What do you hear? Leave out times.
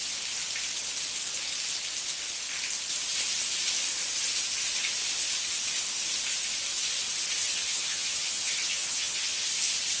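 Heavy rain falling steadily, an even hiss with scattered sharper drop impacts.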